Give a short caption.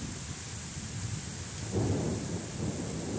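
Heavy downpour: a steady hiss of rain.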